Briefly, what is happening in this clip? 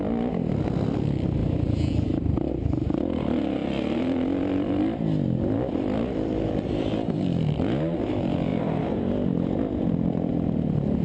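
Kawasaki motocross bike's engine heard through a helmet-mounted camera, revving up and falling back over and over as the throttle is opened and rolled off, with rattling clatter mixed in.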